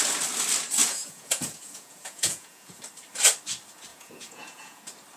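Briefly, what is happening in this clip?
Rustling handling noise.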